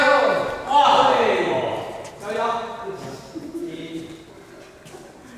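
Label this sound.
voices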